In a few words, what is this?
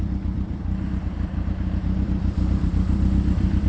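motorcycle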